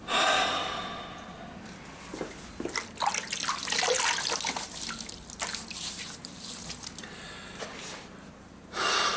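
Water splashing and dripping in a bathroom sink as someone washes blood from his hands and neck, with a cluster of splashes in the middle. A louder rush of sound comes just after the start, fading over a second or so, and a shorter one near the end.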